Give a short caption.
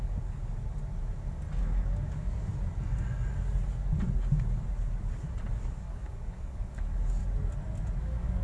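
Car cabin noise while driving slowly: a steady low rumble of the engine and tyres heard from inside the car.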